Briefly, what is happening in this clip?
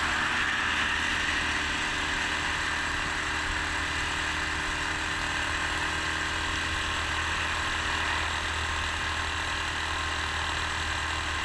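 Honda Super Cub C125's single-cylinder four-stroke engine running at a steady cruise, under a constant rush of wind and road noise.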